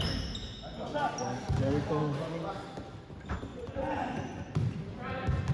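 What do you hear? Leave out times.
A basketball bouncing on an indoor court, its repeated thuds echoing in a large sports hall.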